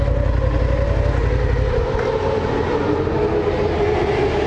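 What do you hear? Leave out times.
Motorcycle engine running as the bike pulls away slowly, a steady drone with a slightly wavering pitch.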